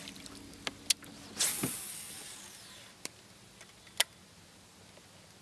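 A cast with a baitcasting rod: a whoosh about one and a half seconds in as the line runs off the reel, fading over the next second, with a few sharp clicks before and after.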